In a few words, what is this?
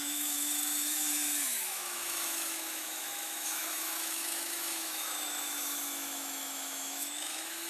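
disc sander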